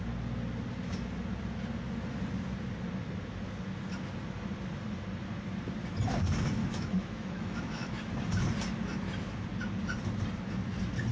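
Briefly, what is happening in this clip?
Iveco Daily diesel minibus running, heard from inside the cabin: steady engine and road noise with squeaks from the suspension and running gear.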